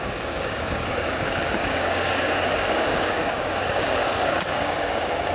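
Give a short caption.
Bulldozer at work: its diesel engine runs steadily, with scattered sharp clanks from the tracks and the rock and sand it is pushing.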